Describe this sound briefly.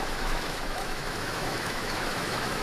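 Water pouring into a stone-lined pond through a small weir, a steady rushing splash.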